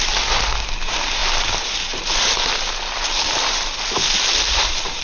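Footsteps of several people crunching and rustling through dry leaf litter on the forest floor, a steady crackle.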